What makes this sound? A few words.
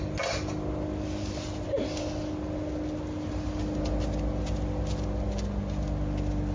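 knocks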